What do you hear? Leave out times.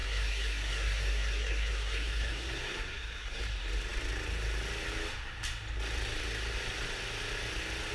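Indoor go-kart's engine heard from on board, its pitch rising and falling as the driver accelerates and lifts off.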